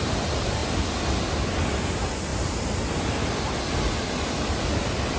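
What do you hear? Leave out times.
Awosting Falls, a 65-foot waterfall, pouring into its plunge pool: a steady, even rush of falling water.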